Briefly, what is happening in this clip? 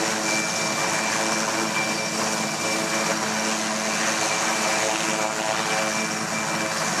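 Eurocopter AS-330 Puma helicopter running: a steady turbine whine over the main-rotor noise.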